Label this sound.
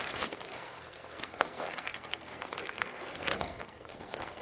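plastic bag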